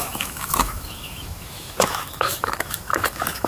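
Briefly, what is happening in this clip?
Close-up handling noise: irregular clicks, crunches and crinkling.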